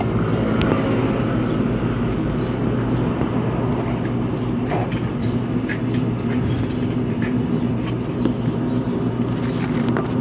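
A steady low machine hum at an even level, with a few light clicks over it.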